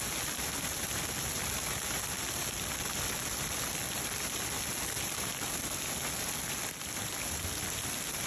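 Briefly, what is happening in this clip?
Heavy rain mixed with small hail coming down on a wooden deck and lawn, as a steady, dense downpour.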